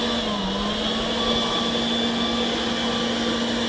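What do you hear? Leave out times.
Handheld leaf blower running at high speed, its pitch dipping and recovering several times.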